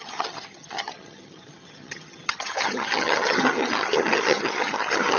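A few sharp clicks as toys knock together while one is picked out of a plastic basket. From about two and a half seconds in, water splashes and sloshes as a muddy toy is swished and rubbed clean by hand underwater.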